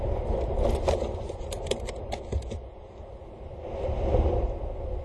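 Wind buffeting an outdoor camera microphone as a steady rumble, with scattered short clicks and scrapes.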